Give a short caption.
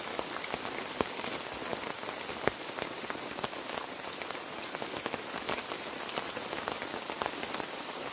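Heavy, steady rain falling on a forest campsite, with many separate drops heard as sharp ticks through the constant hiss.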